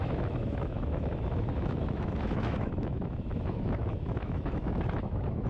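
Wind buffeting the microphone on a moving scooter: a loud, steady rush with rapid crackling gusts, covering the ride's engine and road noise.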